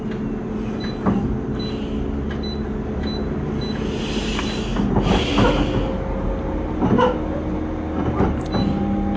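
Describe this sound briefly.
Colour office copier starting a copy job: a few short faint beeps and clicks.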